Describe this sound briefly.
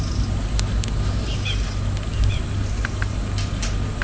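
Knife peeling and slicing an onion by hand over a wooden stump block, with scattered sharp clicks of the blade, over a low steady rumble.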